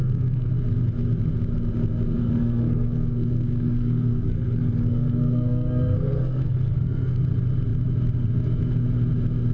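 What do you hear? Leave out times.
BMW E30 M3's engine heard from inside the cabin, running hard at sustained high revs on track. The pitch holds steady.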